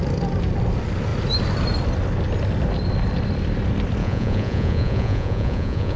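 Steady low rumble of wind buffeting the microphone and road noise while riding along a concrete road.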